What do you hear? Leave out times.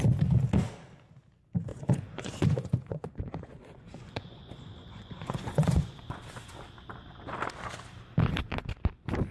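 Handling noise on a phone's microphone: irregular rubbing and scuffing with scattered knocks and thumps as the phone is moved about and held against things.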